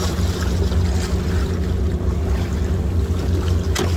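A steady low droning hum made of a few even tones, over a faint rushing noise, with one sharp click near the end.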